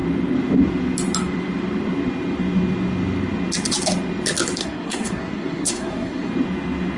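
Masking tape pulled off its roll in a few short crackling rips about three and a half to four and a half seconds in, then a piece torn off about five and a half seconds in, with an earlier brief rasp just over half a second in. A faint steady hum runs underneath.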